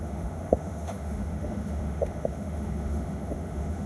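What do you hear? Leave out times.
Cabin noise of a Boeing 737-900 taxiing, its CFM56-7B engines at low power: a steady low rumble with a level hum, broken by a few short knocks and rattles.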